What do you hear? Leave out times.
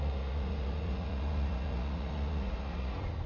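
Motorcycle engine running at low town-riding speeds, heard on board the bike: a steady low engine note that rises and falls gently with the throttle.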